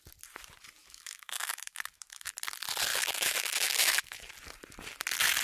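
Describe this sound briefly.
Black hook-and-loop (Velcro) strips being slowly peeled apart by hand.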